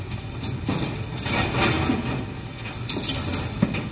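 Clothes hangers clicking and garments rustling as a wardrobe closet is rummaged through, with scattered short knocks over a low steady rumble.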